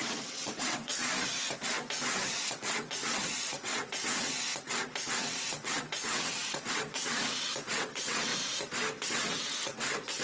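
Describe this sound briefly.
Surface-mount pick-and-place machine running.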